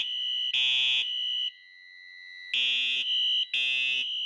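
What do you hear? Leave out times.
Fire alarm horns sounding in the temporal-three evacuation pattern.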